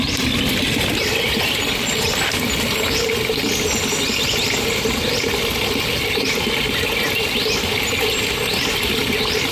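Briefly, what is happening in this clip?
Forest ambience by a stream: many short, falling chirps from birds and insects repeat high up over a steady wash of running water.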